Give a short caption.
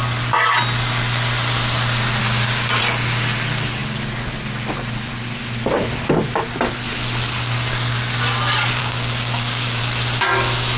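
Sliced New York strip steak sizzling on a hot oiled flat-top griddle, with sharp taps and scrapes of a metal spatula as the meat goes onto the griddle and is worked.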